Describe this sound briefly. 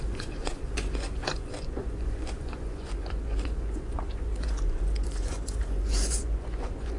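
Close-miked eating sounds: a person biting and chewing baked eggplant pizza, with frequent short wet clicks and soft crunches from the mouth.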